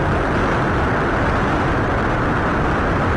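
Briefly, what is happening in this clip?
Loud, steady rush of wind and motor noise picked up by an FPV aircraft's onboard camera in flight.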